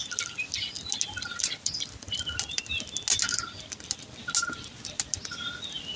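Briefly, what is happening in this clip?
Wild birds calling.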